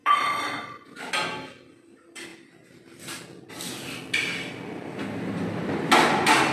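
Steel kitchen vessels and utensils clanking and scraping as pans are handled at a gas stove: a string of separate knocks, one ringing briefly, then busier clatter in the second half.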